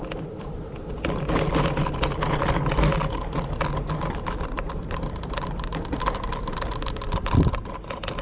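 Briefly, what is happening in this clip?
Scooter rolling along the tunnel floor: a dense, fast rattle of clicks from the wheels and frame over the uneven surface.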